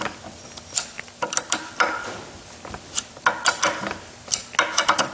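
Irregular sharp metallic clicks and ticks, about a dozen scattered through, as the clamp bolt of a chainsaw mill attachment is worked and tightened onto a Stihl chainsaw bar.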